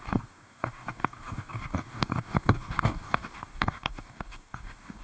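Sandalled feet scrambling over the boulders of a rock breakwater: irregular slaps and knocks, a few each second, with hands pressing on the rock.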